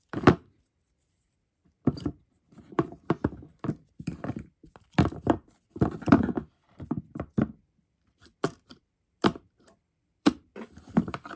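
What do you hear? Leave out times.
Handmade plastic-covered toy moth figures knocked, rubbed and pushed together by hand on a tabletop: irregular bouts of clicks, thunks and crinkling plastic.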